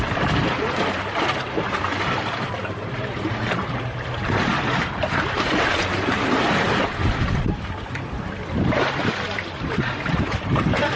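Sea water sloshing and splashing around a swimmer and metal ladder steps, with wind buffeting the microphone in irregular gusts.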